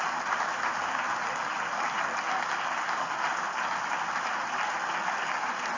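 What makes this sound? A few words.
audience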